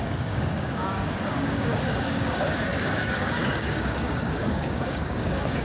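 City street traffic noise from a motor vehicle at a crossing, with passers-by talking now and then. There is a short sharp sound about halfway through.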